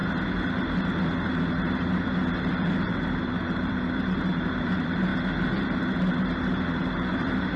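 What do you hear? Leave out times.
Cessna 152's 150 hp Lycoming O-320 engine and propeller running steadily at climb power, heard from under the wing.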